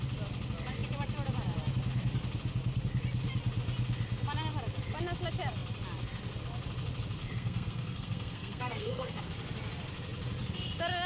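A steady low mechanical rumble, like an engine running, under a few brief snatches of women's voices.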